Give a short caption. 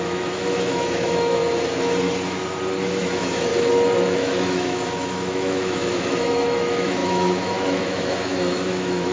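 Tornado CK14/1 commercial upright vacuum cleaner running as it is pushed across carpet: a steady motor drone with a whine made of several steady tones.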